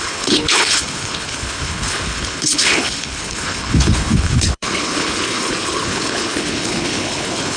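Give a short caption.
Shredded cabbage, carrot and sliced capsicum sizzling steadily in a black wok while a metal spatula stirs them, with about a dozen sharp clinks and scrapes of the spatula against the pan.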